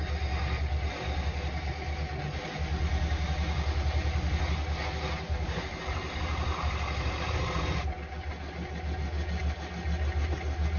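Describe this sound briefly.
Woodstar SD 16 electric scroll saw running.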